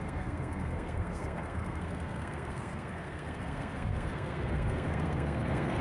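Boeing 737's jet engines on final approach: a steady rumbling roar with a faint high whine, growing louder about four and a half seconds in as the airliner comes closer.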